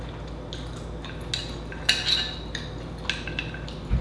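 Clam shells clinking against each other and against a glass bowl as they are picked through by hand: a handful of sharp, bright clinks over a couple of seconds, then a soft thump near the end.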